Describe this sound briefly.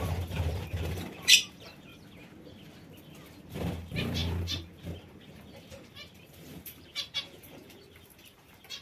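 Birds in an aviary.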